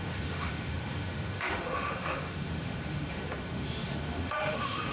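Metal spatula working chicken on a large flat iron tawa griddle over a steady frying sizzle. The spatula strikes the griddle with a sharp ringing clang twice, about one and a half seconds in and near the end.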